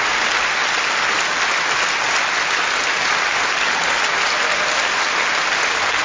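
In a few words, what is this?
applause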